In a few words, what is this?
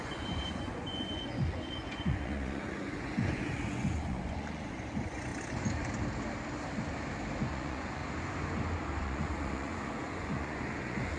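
reversing alarm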